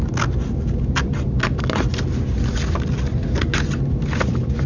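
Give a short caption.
Small hand scissors snipping through paper in short, irregular cuts, with the paper rustling as it is turned.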